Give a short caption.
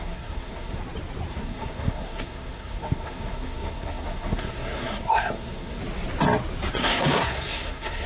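Low-level room sound with faint taps of a small brush dabbing paint onto canvas.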